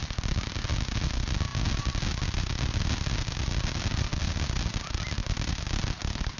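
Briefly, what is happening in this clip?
Ground fountain firework spraying sparks: a continuous hiss thick with rapid crackling.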